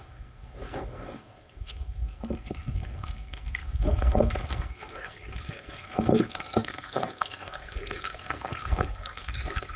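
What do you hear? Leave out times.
Irregular scraping, crunching and knocking of hand digging in stony soil with a pick, with a few sharp, louder knocks.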